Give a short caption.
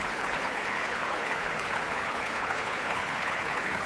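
Audience applauding steadily, a dense, even clapping that holds at the same level throughout.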